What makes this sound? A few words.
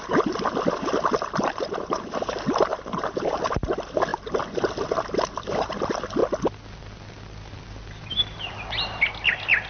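water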